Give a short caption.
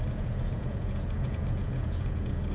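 A vehicle engine pulling away and speeding up.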